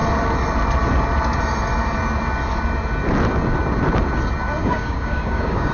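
Loud, steady low rumble of a Union Pacific coal train moving away from the crossing just after its last car has cleared.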